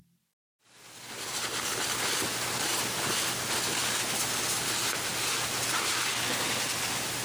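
Soft, irregular scratchy rubbing on a textured painting canvas, several strokes a second, over a steady low hum. It starts about a second in after a brief silence.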